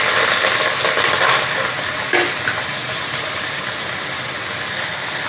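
Hot oil and fried cumin seeds sizzling under a heap of boiled rice just tipped into the pot, the hiss slowly dying down. A couple of light knocks about one and two seconds in.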